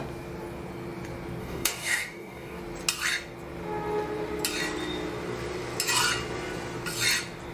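Metal spatula scraping and clinking against a flat tava griddle as toasted bread slices are lifted off it: about six short scrapes spread over several seconds, over a steady background hum.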